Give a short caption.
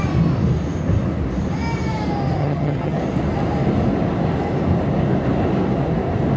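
New York City subway train running through a tunnel, heard from inside the car: a loud, steady low rumble of wheels on rails.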